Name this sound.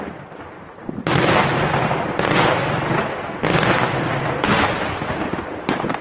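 fireworks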